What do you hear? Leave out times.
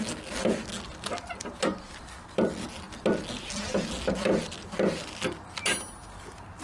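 Car jack being pumped to lift the car.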